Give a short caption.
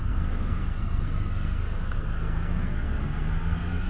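A steady low outdoor rumble.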